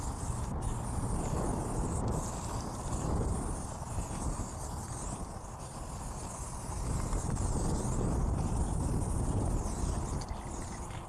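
Aerosol spray paint can hissing as paint is sprayed onto a wall, over a low rumble underneath.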